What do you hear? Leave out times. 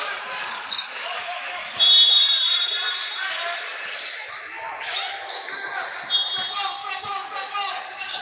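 Basketball play on a hardwood gym floor: the ball bouncing, sneakers squeaking in short high squeals several times, and voices of players and spectators calling out, all echoing in a large hall.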